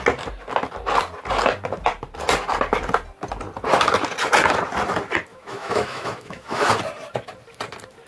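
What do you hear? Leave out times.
A cardboard Funko Pop window box and its clear plastic insert being handled and opened by hand: irregular rustling, scraping and crinkling with light knocks and clicks as the figure is slid out in its plastic tray.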